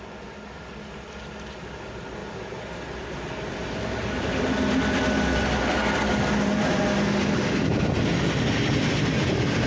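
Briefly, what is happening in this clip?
BR 232 'Ludmiła' diesel locomotive approaching.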